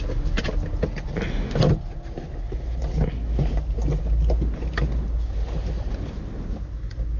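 An old vinyl-covered fibreboard interior side panel being pried and pulled off a 1972 VW Beetle's body by hand: scattered clicks, knocks and scraping as the retaining clips and panel edge give, with one louder knock about one and a half seconds in, over a steady low rumble.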